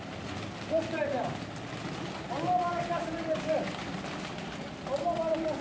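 Pigeons flapping out of a loft in a flock, a fluttering rush of many wings, with a man's voice calling out several times over it, once in a long held call.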